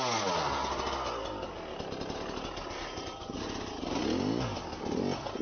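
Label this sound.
motorcycle engine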